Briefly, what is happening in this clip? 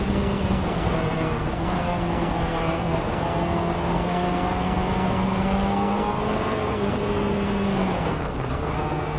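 BAC Mono single-seater's four-cylinder engine at speed on track: its note climbs steadily under acceleration, drops sharply at the gear changes and falls away more slowly when the car slows for corners.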